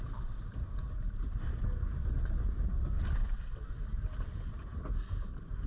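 Wind buffeting the microphone on a small boat at sea: a steady low rumble with a few faint light knocks.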